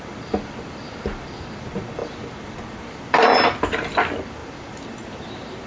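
Drum-making work with hand tools: light taps at a steady pace of a bit less than one a second, then a loud clinking clatter about three seconds in, followed by two smaller knocks.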